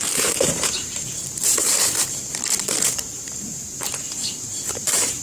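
Plastic wrapping and a plastic tote bag crinkling in irregular bursts as a bagged squishy toy is put into the bag.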